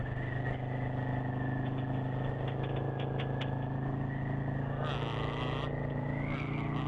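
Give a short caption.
Yamaha V-Star 650's air-cooled V-twin engine running at a steady cruise, its pitch holding level with no revving, heard from the rider's seat along with rushing wind on the microphone.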